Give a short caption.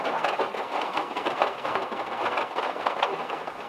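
Heavy rain falling steadily on the metal roof of a VW Beetle, heard from inside the cabin as a dense, even patter of drops.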